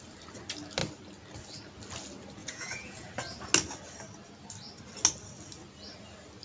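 A person eating rice and chicken curry by hand close to the microphone: wet chewing and lip-smacking clicks, with sharper clicks about a half, three and a half, and five seconds in.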